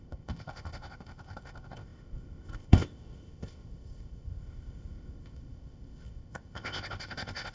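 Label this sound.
scratch-off ticket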